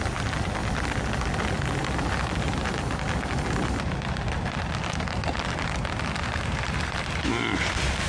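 Cold rain pattering steadily: a continuous scatter of small drop ticks.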